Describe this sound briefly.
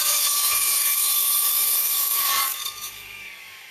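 Compound mitre saw making an angled crosscut through a 5x1 planed timber brace.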